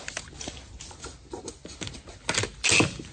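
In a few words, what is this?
impact wrench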